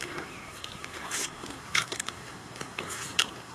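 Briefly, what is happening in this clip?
A person gnawing and chewing braised spicy lamb trotters held in the hands: a run of irregular smacks and clicks of lips and teeth on the soft skin and bone.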